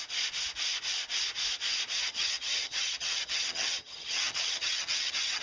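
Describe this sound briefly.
Hand sanding of a cured fiberglass boat hull: sandpaper on a sanding block rasping in rapid back-and-forth strokes.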